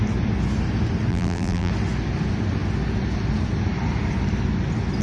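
Steady low rumble of background noise with a fainter hiss above it, level and unbroken, with no distinct events.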